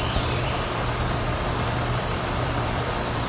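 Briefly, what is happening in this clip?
Crickets chirping steadily in a continuous chorus, over a steady low hum, with a couple of faint knocks.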